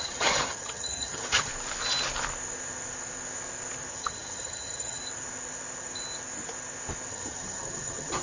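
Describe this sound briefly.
A steady high-pitched chorus of crickets or similar insects.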